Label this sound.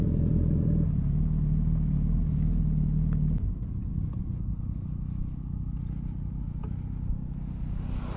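police siren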